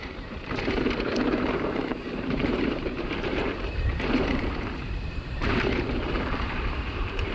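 Nukeproof Megawatt e-mountain bike ridden fast down a dirt forest trail: wind rushing over the helmet-camera microphone and a rumble of tyres over dirt and roots, with scattered rattles and knocks from the bike, swelling in surges.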